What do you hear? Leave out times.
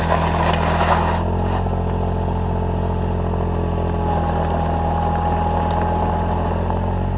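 Takeuchi TB014 mini excavator's diesel engine running steadily, with the bucket scraping and clattering through gravel and mud several times.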